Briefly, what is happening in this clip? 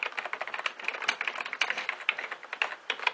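Fast, continuous typing on a computer keyboard.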